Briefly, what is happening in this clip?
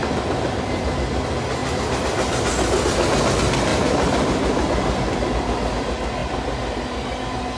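Freight train's cars (tank cars, covered hoppers and boxcars) rolling steadily past at speed: a continuous rumble with the clickety-clack of wheels over the rails and occasional metallic clicks.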